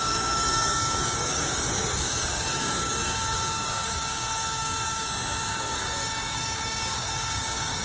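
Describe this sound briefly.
Compact wood router running steadily at high speed, its bit cutting freehand into a wooden sign board.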